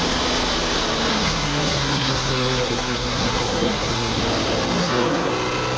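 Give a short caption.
FIA MGB race car's four-cylinder B-series engine at high revs, heard from inside the car.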